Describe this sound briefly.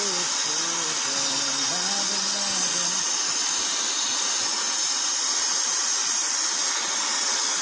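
Brazing torch flame hissing steadily as it heats the brazed copper refrigerant line on a compressor stub to unsweat the joint.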